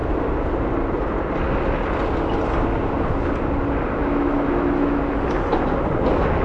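Riding noise on a moving Varla Eagle One electric scooter: a steady rush of wind and road noise, with a faint humming tone that comes and goes.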